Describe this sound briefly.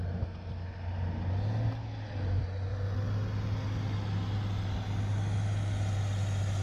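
Diesel engine of heavy tracked earthmoving machinery running steadily under load, a continuous low drone with no pauses.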